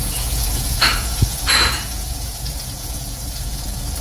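Freshly added butter melting and sizzling in a hot frying pan: a steady fine hiss with two louder crackles, about one second and nearly two seconds in, the second the loudest.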